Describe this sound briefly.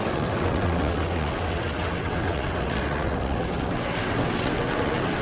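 Eurocopter EC120 Colibri helicopters running on the ground, turbines and rotors turning, a steady loud engine and rotor noise with a low hum beneath it.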